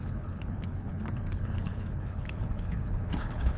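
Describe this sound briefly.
Kitten chewing and crunching dry kibble close to the microphone, with irregular sharp crunches, over a steady low rumble.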